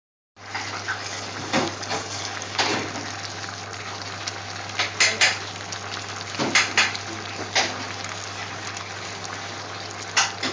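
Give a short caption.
Pan of chopped onion, peppers, carrots and tomato in water boiling hard on high heat: steady bubbling over a low hum.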